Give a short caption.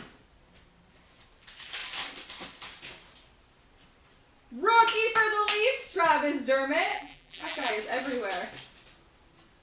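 A box of hockey trading cards being opened by hand: foil pack wrappers and cardboard crinkling and tearing in short bursts, with cards clicking as they are handled.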